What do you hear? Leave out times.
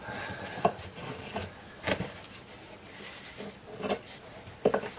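A wooden edging strip is pressed and shifted by hand against the edge of a ceramic tile, giving soft rubbing and a few light wooden knocks and clicks.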